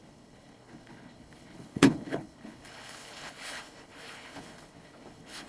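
A single sharp click about two seconds in, followed by a fainter one, as the timer-relay circuit is powered up; soft rustling around it.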